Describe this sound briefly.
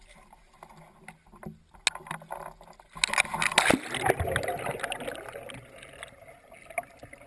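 Water sloshing and splashing around a diver at the surface.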